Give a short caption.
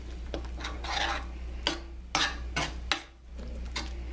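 Metal spoon stirring chunks of chicken in a thick cheese sauce in a stainless steel skillet.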